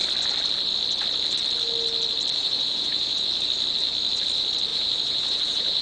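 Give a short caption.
An insect trilling in one steady, unbroken high note.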